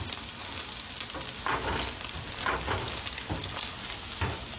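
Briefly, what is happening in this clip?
Beaten eggs sizzling in a square frying pan on a gas stove while a silicone spatula stirs and scrapes them into scrambled curds.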